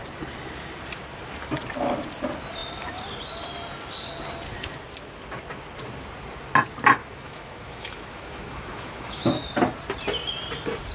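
Birds chirping and calling in the background, with a few sharp knocks of tableware: two loud ones close together about halfway through and a few more around nine and a half seconds in.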